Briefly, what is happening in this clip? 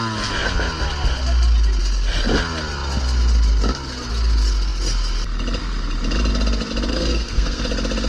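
Enduro motorcycle engine running over an off-road trail.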